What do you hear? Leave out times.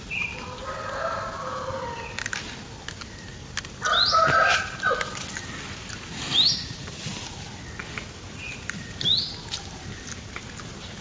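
Repeated high-pitched animal calls.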